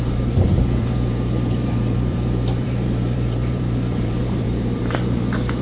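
Steady electrical hum of a fish room's water pumps and filters running, with a low thud about half a second in and a few faint clicks near the end.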